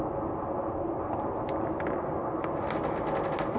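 Dark ambience soundscape: a steady low rumble with scattered sharp crackles and pops, which come thicker about two and a half seconds in.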